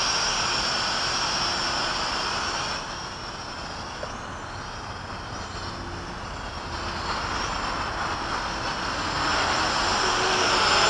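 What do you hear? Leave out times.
Hubsan H502E quadcopter's propellers whining as it flies nearby.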